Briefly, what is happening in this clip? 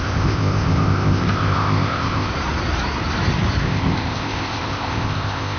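A road vehicle in motion.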